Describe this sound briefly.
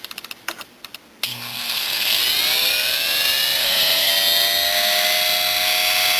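A few light clicks.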